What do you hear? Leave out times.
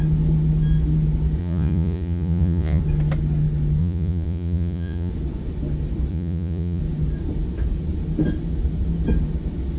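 Virginia Railway Express bilevel commuter car in motion, heard from inside on the upper deck: a steady running rumble with a low hum that swells and fades several times, and a few faint clicks and rattles.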